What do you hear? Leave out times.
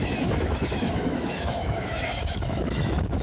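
CSX double-stack container freight train rolling past at a steady pace, its wheels clacking over the rail joints in a continuous rumble. A grade-crossing bell rings in an even, repeating rhythm.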